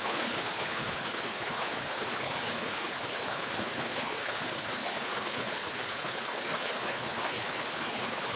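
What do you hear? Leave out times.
The Rhine in flood pouring through an open weir gate and churning into white water below: a steady, loud rush of water that does not change.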